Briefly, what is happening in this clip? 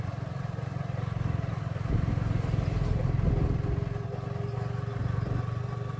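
Motorcycle engine running steadily while riding, a low continuous hum with small rises and falls.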